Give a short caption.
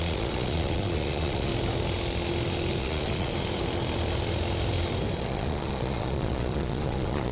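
A mini bike's 5-horsepower Honda single-cylinder engine pulling hard from a standstill at full throttle.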